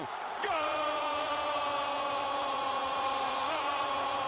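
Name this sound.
commentator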